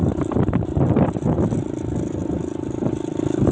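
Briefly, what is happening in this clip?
A motor vehicle's engine running steadily as it travels.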